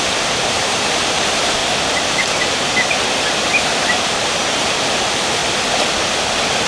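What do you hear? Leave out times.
A small waterfall cascading over rocks into a stream pool, making a steady, even rush of water. A few clusters of brief high-pitched chirps come through it now and then.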